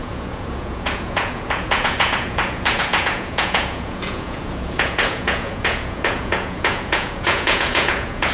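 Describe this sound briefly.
Chalk on a blackboard as words are written.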